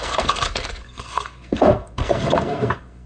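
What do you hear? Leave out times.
Small plastic parts bags crinkling and hard plastic pieces clicking and clinking as a miniature camera and its accessories are lifted out of a cardboard box.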